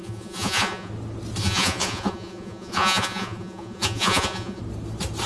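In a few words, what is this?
knife chopping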